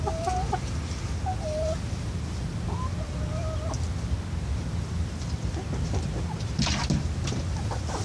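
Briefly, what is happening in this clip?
Barred Rock and Australorp hens clucking.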